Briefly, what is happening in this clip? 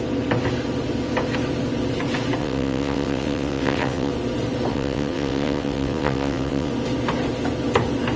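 Ground pork sizzling in a skillet while a spatula breaks it up, with irregular clicks and scrapes of the spatula against the pan. A steady low hum runs underneath.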